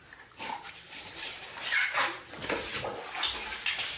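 Water poured from a mug over a wet husky's thick coat, splashing and running off onto a tiled floor, starting about half a second in in uneven surges.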